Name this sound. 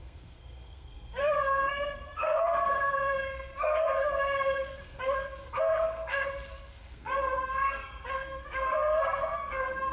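dog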